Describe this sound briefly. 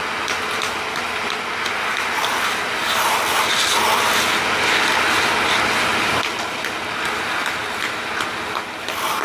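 Concrete mixer truck running as it pours, a steady noisy din, with frequent short sharp clicks and knocks from the work on the slab.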